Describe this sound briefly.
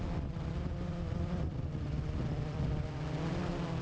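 Drone's electric motors and propellers buzzing steadily in flight, heard close from the craft itself, the pitch drifting up and down as the throttle changes.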